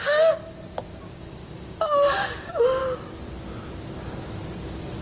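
High-pitched gasping, whimpering cries from a person in shock, in two short bursts: one at the start and one about two seconds in.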